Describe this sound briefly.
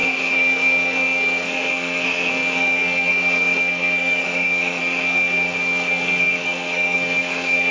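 PAUL K3U800 multi-rip saw running steadily without cutting: an even motor hum with a high-pitched whine and no changes in load.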